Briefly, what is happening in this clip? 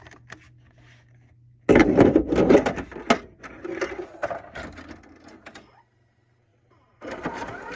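A faint hum and a click.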